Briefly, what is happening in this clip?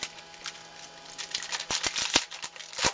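Crinkling and clicking of 2011 Topps Finest football trading cards being handled and sorted by hand.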